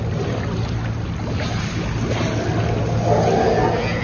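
Steady low rumble of wind and sea water around the wharf, with a faint mid-pitched sound near the end.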